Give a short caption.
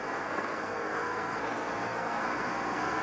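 1969 Polaris Mustang snowmobile's JLO 372 two-stroke engine running while the sled is ridden.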